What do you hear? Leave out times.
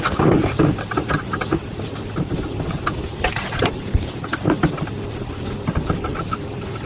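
Small screws being undone from a CCTV DVR recorder's sheet-metal case and set down on a table: scattered light metal clicks, taps and scrapes.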